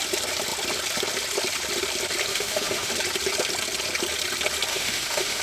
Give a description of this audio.
stream above a Woodbridge trail running into a Strawberry creek